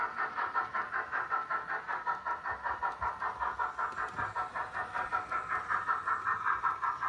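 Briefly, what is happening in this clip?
Youchoos DCC sound decoder in a Hornby model of the Coronation-class steam locomotive 46256 Sir William Stanier, playing steam exhaust chuffs through the model's small speaker as it runs: a steady, rapid, even beat.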